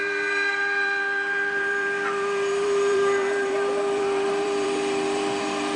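Multi-spindle 4-axis CNC router running, its row of spindles whining at a steady pitch while the bits carve rotating wooden workpieces, over a rushing hiss of cutting.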